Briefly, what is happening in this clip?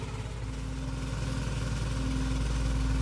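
Motorcycle engine idling with a rapid, even beat, growing gradually louder.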